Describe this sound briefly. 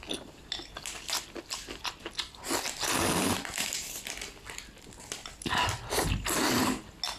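A person eating rice noodles from a bowl held to the mouth, with quiet chewing and mouth clicks broken by several long, loud slurps, about four in all.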